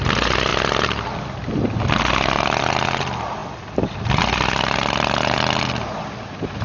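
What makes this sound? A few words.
truck engine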